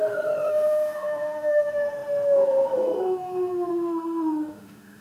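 A dog howling at an emergency-vehicle siren: one long howl that slides slowly down in pitch and stops about a second before the end, while the siren keeps wailing, its pitch falling and then rising again.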